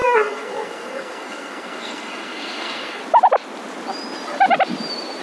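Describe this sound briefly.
Domestic turkeys gobbling.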